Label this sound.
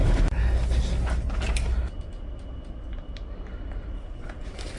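packing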